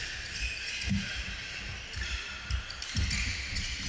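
Badminton-hall background: dull thuds on the wooden gym floor, a few at first and then many from about three seconds in, over a murmur of distant voices and court noise.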